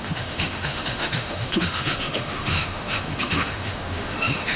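Chimpanzees eating: soft mouth and breathing noises, with a few sharper clicks around two, three and three and a half seconds in.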